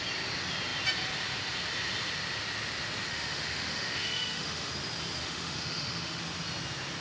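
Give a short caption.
Steady road-traffic rumble with vehicle horns honking.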